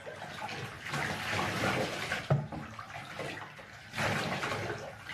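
Water poured from a plastic jug over a lathered dog's back, splashing off its coat into a bathtub as the shampoo is rinsed off. Two pours, the second starting a little after halfway.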